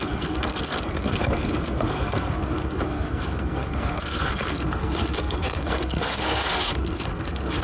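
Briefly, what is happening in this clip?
Tissue paper crinkling and rustling in scattered bursts, with a few sharp clicks, as a new shoe is handled in its paper-lined box.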